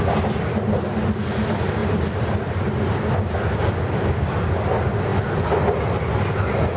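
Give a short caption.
Double-stack intermodal freight cars rolling past close by: a steady rumble of steel wheels on rail with rapid clicking over rail joints, and now and then a faint high wheel squeal.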